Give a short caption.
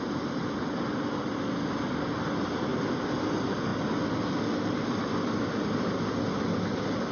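New Holland CR-series combine harvester running steadily under load as it cuts wheat, a continuous engine and threshing drone that grows gradually louder as the machine draws near. The tractor pulling the grain trailer alongside adds its engine to the drone.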